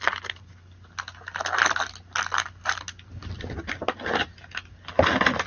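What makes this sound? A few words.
packaging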